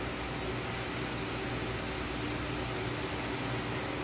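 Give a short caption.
Steady mechanical hum of a powered-up CNC machine tool, with a low drone and a couple of steady tones.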